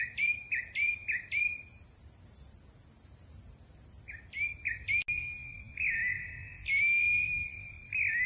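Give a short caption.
A steady, high insect drone runs throughout.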